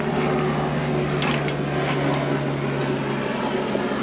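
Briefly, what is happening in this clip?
A lawn mower engine running steadily in the background.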